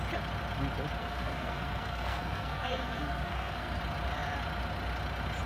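A motor running steadily: a constant low hum with a faint, steady higher whine over it.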